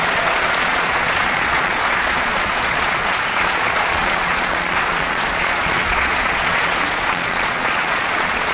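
Audience applauding steadily, a dense, even clapping that neither builds nor fades.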